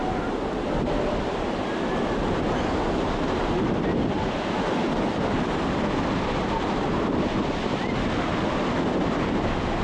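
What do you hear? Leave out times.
Ocean surf breaking and washing on a beach in a steady, continuous rush, with wind buffeting the microphone.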